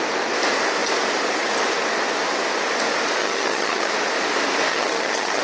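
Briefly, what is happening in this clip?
Steady rushing of a mountain stream running over rocks, an even continuous wash of water.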